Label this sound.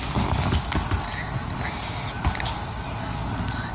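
phone handling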